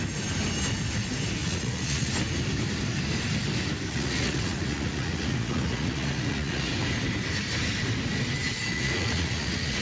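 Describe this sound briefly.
Freight cars of a long train rolling past at track speed: a steady rumble of steel wheels on rail, with faint wheel squeals coming and going.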